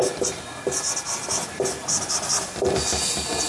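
Marker pen writing on a whiteboard: a run of short, irregular strokes and taps as letters are drawn, with a faint scratchy hiss between them.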